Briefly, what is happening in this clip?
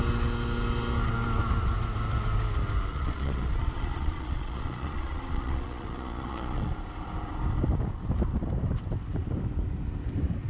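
Beta RR50 Track's 50cc two-stroke single engine, with its rev limiter disconnected, accelerating hard through the gears.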